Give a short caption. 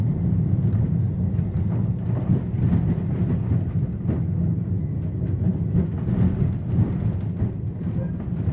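Birkenhead Corporation Tramways tram No. 20 heard from inside its wooden saloon as it runs along the track, a steady low rumble.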